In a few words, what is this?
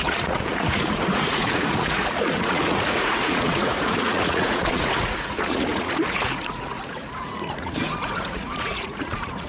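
river water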